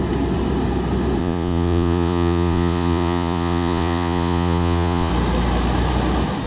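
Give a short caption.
Diesel engines of a JCB backhoe loader and a tractor running steadily.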